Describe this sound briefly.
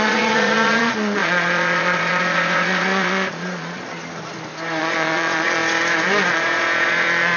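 Rally car engine heard from inside the cockpit at full stage pace. The pitch climbs steadily in each gear and drops sharply at each upshift.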